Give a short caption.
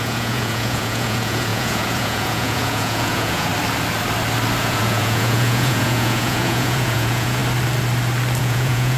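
Heavy rain and flowing floodwater hissing steadily.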